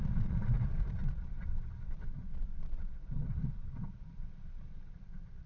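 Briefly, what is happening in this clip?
Off-road vehicle driving slowly along a rutted dirt track, a low engine and driving rumble.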